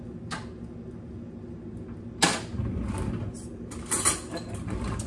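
A serving utensil clattering and scraping in a baking dish of baked chicken thighs. A sharp knock comes about two seconds in, then a stretch of scraping and clatter with more knocks near the end.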